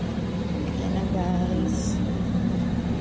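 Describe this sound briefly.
City bus engine idling with a steady low hum.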